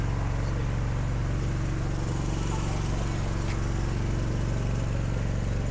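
An engine running steadily, a low, even drone that holds without change.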